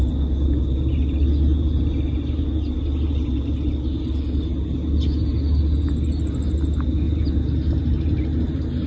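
Rural outdoor ambience: a steady, high-pitched insect trill over a low, steady rumble, with a few faint ticks.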